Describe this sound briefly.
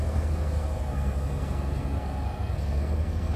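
A tractor engine running steadily.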